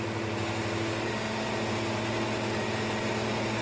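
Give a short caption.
Diesel engine of a 1994 Tigercat 726 feller buncher running at a steady speed.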